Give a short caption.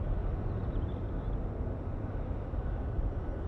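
Jet engines of an Airbus A330 Voyager tanker running steadily.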